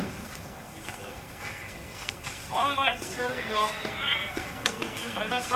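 Baseball players shouting high-pitched calls across the field, starting about two and a half seconds in and running in several short shouted phrases to the end.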